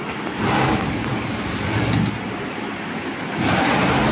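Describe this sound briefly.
Wooden built-in wardrobe doors and drawers being opened and shut by hand, giving a series of about ten sliding rubs and knocks.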